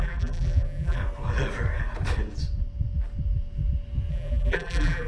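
A man sobbing and crying out in anguish three times, over a deep, pulsing rumble.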